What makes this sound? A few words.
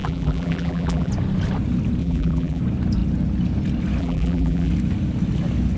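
boat engine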